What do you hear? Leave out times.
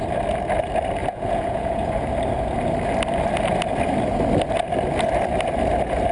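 Steady wind and road noise of a bicycle riding through city traffic, picked up by a camera mounted on the bike, with small rattles and clicks from the bike and low engine rumble from passing traffic coming and going.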